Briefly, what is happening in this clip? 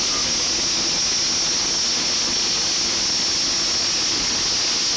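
CRC-Evans automatic pipeline welding bug running on a pipe girth weld: a loud, steady arc hiss over a low machinery hum.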